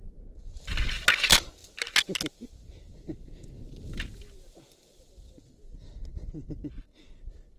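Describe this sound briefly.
Wind rumbling over a body-worn camera's microphone as a rope jumper swings on the rope.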